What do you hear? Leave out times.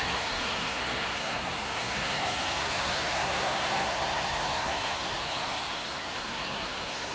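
Boeing 767-300F freighter's twin turbofans roaring in reverse thrust as it rolls out after landing on a wet runway, with a rushing hiss of spray.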